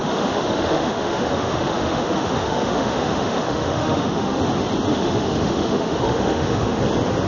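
Muddy floodwater pouring through the steel sluice gates of a check dam: a loud, steady rush of water.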